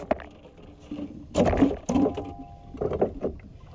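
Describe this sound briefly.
Irregular knocks, clatter and rustling of handling aboard a small outrigger fishing boat, over a steady low rumble.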